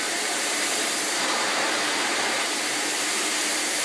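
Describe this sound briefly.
A 1985 Kerstar KV15/1 commercial canister vacuum runs steadily with a constant motor hum.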